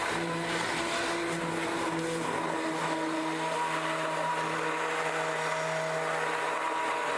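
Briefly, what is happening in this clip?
Handheld stick (immersion) blender running continuously in a stainless steel pot, blending cold-process soap batter.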